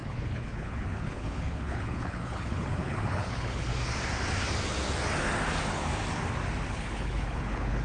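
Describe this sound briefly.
A car passing on a wet road.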